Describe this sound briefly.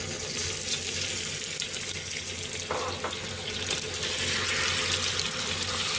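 Beaten egg frying with a sizzle in an oiled rectangular tamagoyaki pan over a gas flame, with scattered light clicks of chopsticks against the pan.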